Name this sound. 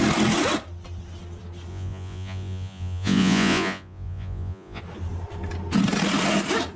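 power tool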